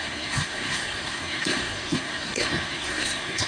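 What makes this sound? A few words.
clicks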